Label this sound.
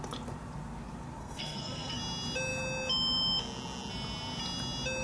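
speaker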